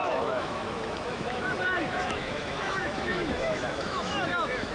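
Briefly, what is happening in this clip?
Indistinct shouting and calling from football players and touchline spectators.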